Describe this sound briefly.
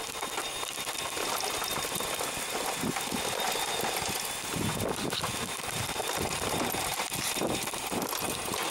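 Electric scooter being ridden on an asphalt road.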